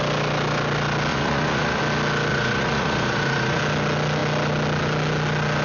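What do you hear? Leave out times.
Honda 1400-watt generator's small four-stroke engine running at a steady speed, with its air filter off. It has just been refilled to the correct oil level after being overfilled, and it runs evenly.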